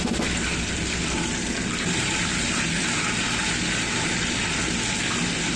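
Corn-flour empanadas deep-frying in hot oil: a steady sizzle, with a few quick clinks near the start.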